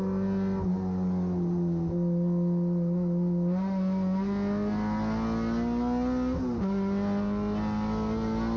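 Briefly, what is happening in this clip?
K24-engined 2006 Honda Civic race car running hard at high revs, its four-cylinder note holding high and nearly steady.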